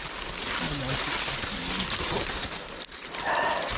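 Rustling of dry grass and reeds and water splashing as a hooked snakehead is drawn in through the shallows to the bank. The noise is continuous and uneven.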